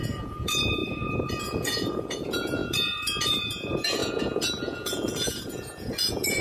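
Brass temple bells hanging in a row, rung by hand one after another: sharp strikes about twice a second, each leaving a long ringing tone that overlaps the next, over the low noise of a crowd.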